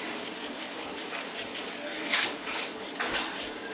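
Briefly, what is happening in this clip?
Glass jar of coarse steak seasoning shaken by hand, the granules rattling in a few short bursts.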